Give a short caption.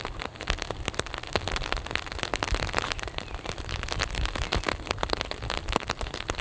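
Rain falling steadily, a dense crackle of drops on wet paving and boardwalk, with uneven low rumbling underneath.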